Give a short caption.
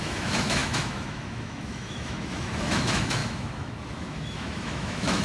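Double-stack container train of well cars rolling past at a steady pace: a continuous low rumble of steel wheels on rail.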